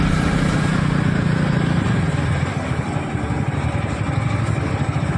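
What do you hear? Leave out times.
Yamaha MT-15's single-cylinder engine running as the bike pulls away and accelerates up through the gears.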